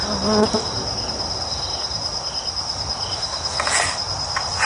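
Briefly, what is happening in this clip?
A steady high insect trill, with a few sharp clicks and knocks from the air rifle being handled.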